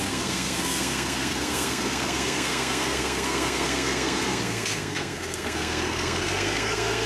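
Rice combine harvester's engine running steadily; its note dips about five seconds in, then settles back at a slightly different pitch.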